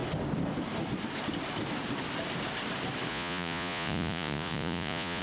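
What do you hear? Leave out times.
Heavy rain falling steadily.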